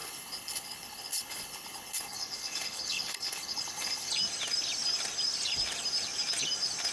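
Insects chirping steadily in the grass, with scattered short bird chirps, and a single sharp click a little before halfway through.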